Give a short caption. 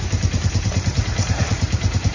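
Polaris 500 4x4 ATV engine idling close by, a steady low note with an even rapid pulse.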